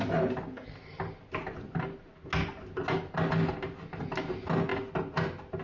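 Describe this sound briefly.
Screwdriver turning a screw in a microwave oven's sheet-metal casing: a run of irregular small clicks and scrapes.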